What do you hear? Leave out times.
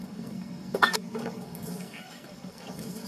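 Tap water running steadily into a stainless steel kitchen sink as a pan and a plastic container are rinsed.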